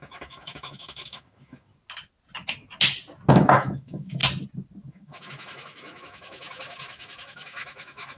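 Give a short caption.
Soft scratching of a Stampin' Blends alcohol marker tip rubbed back and forth on cardstock while colouring, in several stretches. A few sharp knocks break in.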